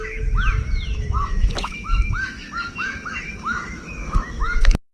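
A saracura (wood-rail) calling: a long run of repeated arching notes, with higher falling notes above them.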